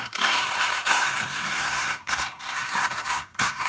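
Scissors cutting through kraft pattern paper in several long strokes, with short breaks between them as the blades reopen.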